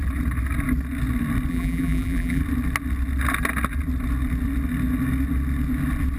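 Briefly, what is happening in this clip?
Mountain bike riding down a dirt singletrail: a steady rumble of wind buffeting the microphone over the crunch of tyres on loose dirt and gravel, with a few sharp knocks from the bike over bumps.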